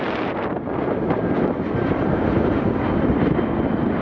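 Airbus A320 airliner's twin jet engines at approach power as it passes low on final approach: a loud, steady rushing roar that deepens in the second half, with a faint thin whine over it later on.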